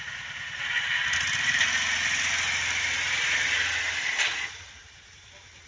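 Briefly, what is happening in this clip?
ATV engine running under load as the quad pushes snow with its front plow blade.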